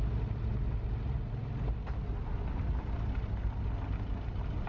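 Vehicle cabin noise while driving on a gravel road: a steady low engine and road rumble with tyre noise and a few faint ticks.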